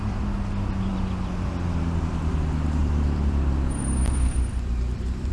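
Street traffic: a car driving past on the road alongside, its engine note sliding slightly lower, over a steady low rumble.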